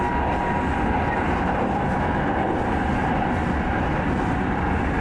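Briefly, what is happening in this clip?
Kintetsu 30000 series express motor car running at speed, heard from inside the car: a steady rumble of wheels on rail under a steady motor and gear whine, with a few clicks as the wheels cross rail joints.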